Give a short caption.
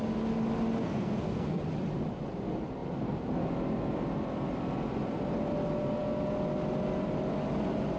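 Modified Subaru BRZ flat-four engine with a catless exhaust, unequal-length header and aftermarket intake, held at high rpm under hard acceleration, heard from inside the cabin over road noise.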